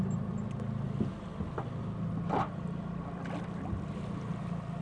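Boat motor idling with a steady low hum, with a few short sharp sounds over it, the loudest about two seconds in.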